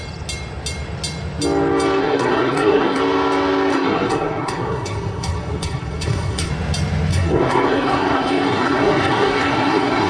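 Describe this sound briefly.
A steady high buzz.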